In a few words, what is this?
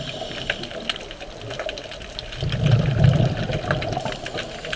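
scuba bubbles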